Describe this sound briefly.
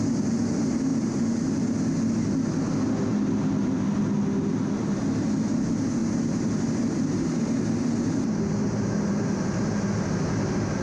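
Steady, loud drone of an A-10 Thunderbolt II's twin TF34 turbofan engines and rushing air, heard from inside the cockpit in flight.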